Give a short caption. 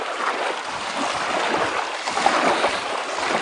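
Small waves lapping and washing on a sandy shore, a steady shifting rush of water.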